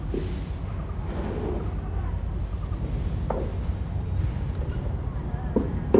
In the Park, Sound from the construction site
Zoom H2n MS+ XY